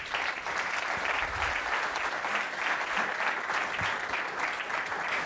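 An audience of many people clapping steadily, a dense patter of hand claps that thins out near the end.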